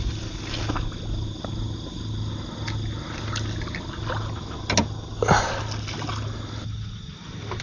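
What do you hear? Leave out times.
Steady low hum of a running motor under a constant high-pitched drone.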